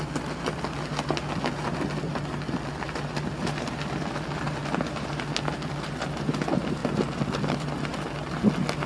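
Wind buffeting the microphone with crackles, over a steady low hum of ship's machinery; the gusts get stronger near the end.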